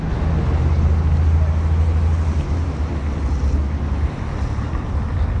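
Strong wind buffeting the microphone: a loud, low rumble that wavers with the gusts.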